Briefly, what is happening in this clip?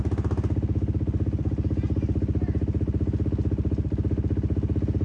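Beta 500 RR-S dirt bike's single-cylinder four-stroke engine idling steadily through a newly fitted FMF exhaust.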